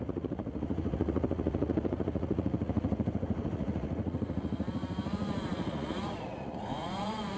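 Logging helicopter flying, its rotor giving a fast, even rhythmic chop. In the second half a whine bends down and back up in pitch.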